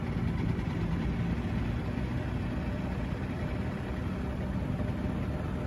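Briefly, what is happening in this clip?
Microlight trike's engine idling steadily, heard from the pilot's seat, with a constant low hum that stays even throughout.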